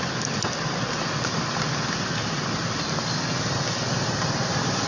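Steady outdoor background noise, a low hum with a hiss over it, broken by three short sharp clicks in the first second and a half, the loudest a little over half a second in.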